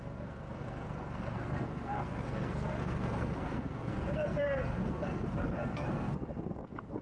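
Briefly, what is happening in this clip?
A fire truck's engine running steadily.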